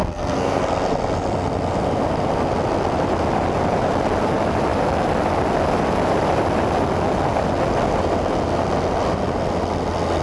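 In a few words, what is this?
airplane engine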